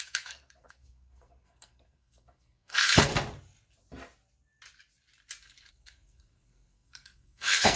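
Two Beyblade Metal Fight tops launched one after the other into a plastic stadium. There is a loud zip of a launcher with the top hitting the bowl about three seconds in, and another near the end. Faint clicks of the spinning top in the bowl come in between.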